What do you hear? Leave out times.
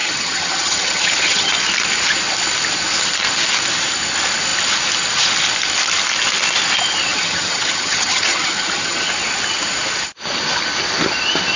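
Outdoor ambience.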